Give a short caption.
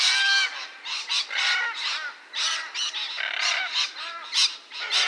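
Red-tailed black cockatoos calling repeatedly, many calls following one another closely.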